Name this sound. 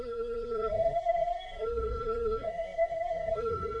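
crossing siren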